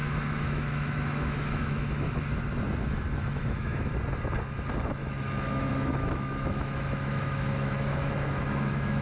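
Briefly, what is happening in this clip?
Snowmobile engine running steadily at travelling speed, with wind rushing over the microphone.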